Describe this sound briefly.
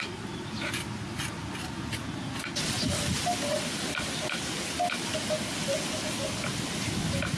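Kitchen knife knocking against a wooden cutting board while cutting bitter gourd: a few separate sharp knocks.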